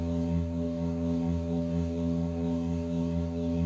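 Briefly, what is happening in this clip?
Steady low droning tone with a stack of overtones, holding one pitch throughout: the drive tone of a cymatics setup, vibrating the surface into a ring pattern.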